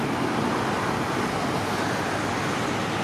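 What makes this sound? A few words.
traffic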